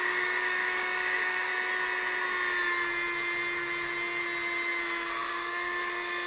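Dremel rotary tool with a cut-off wheel running at a steady high whine while it cuts down an exhaust manifold stud.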